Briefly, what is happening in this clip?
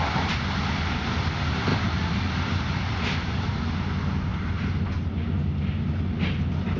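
Steady low rumble of a moving passenger train, heard from inside the carriage.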